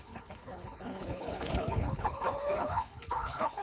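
Black Cochin chickens clucking, a run of short, repeated pitched calls beginning about a second in.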